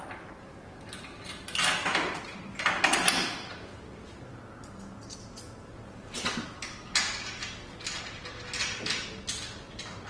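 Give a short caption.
Metal clinks, taps and scrapes as a bolt, washer and door stopper are handled and fitted onto a steel gate hinge, in irregular bursts.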